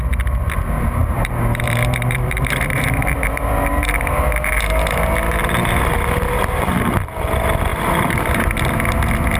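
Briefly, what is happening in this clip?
2004 Porsche 996 GT3's 3.6-litre flat-six under hard acceleration at high revs, heard from inside the cabin over wind and road noise.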